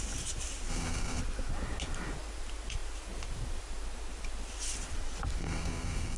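Scattered faint clicks and brief light rustles of hands working at a small plastic resin bottle and its foil seal, over a steady low hum.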